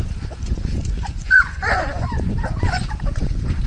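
Dalmatian puppies whimpering and yipping in short, high squeaks that slide in pitch, several in a row, the loudest about one and a half seconds in.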